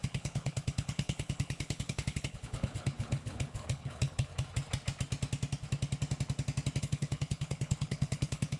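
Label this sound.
tractor engine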